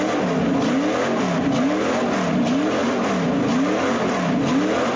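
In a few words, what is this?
truck engine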